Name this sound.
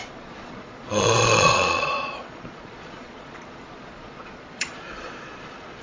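sigh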